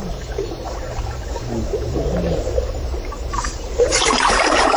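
Small waves lapping against the stones of a rocky lakeshore over a faint low rumble, with a louder wash of water over the rocks about four seconds in.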